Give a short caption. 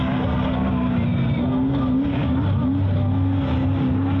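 Turbocharged 383 stroker V8 in a rock-crawling buggy running hard, its pitch climbing and falling as the throttle is worked.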